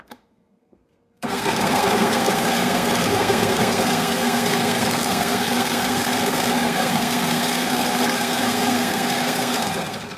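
Moulinex food processor switched on about a second in, its motor and blade running steadily for about eight seconds as it grinds chopped nuts with coconut and dates, then winding down near the end. A few light clicks from handling the machine come just before it starts.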